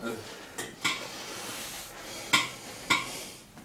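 Handling sounds: cloth rustling and four short, sharp knocks as hands press and move over a person's back and arm on a padded leather couch.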